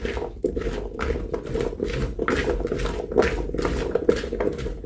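Raw oiled potato cubes being stirred with a metal fork in a plastic bowl: irregular clicks and scrapes of the fork against the potatoes and the bowl, with the cubes clattering together.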